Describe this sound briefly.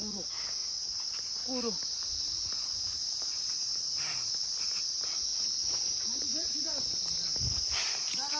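Insects trilling in a steady, unbroken high-pitched chorus.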